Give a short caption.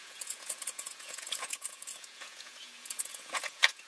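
Irregular metallic clinks, sharp clicks and scrapes from hand work on a small aircraft instrument: a screwdriver and small parts knocking against its metal frame during reassembly.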